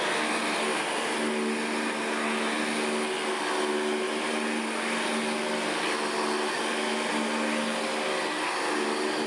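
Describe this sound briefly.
1970 Hoover Convertible upright vacuum cleaner running, its motor giving a loud, steady whine over a rush of air as it is pushed back and forth over carpet.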